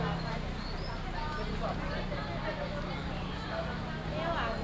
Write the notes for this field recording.
Walking in the traditional market, traffic sound